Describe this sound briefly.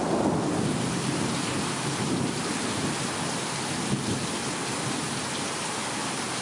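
Heavy monsoon rain pouring steadily, with thunder rumbling.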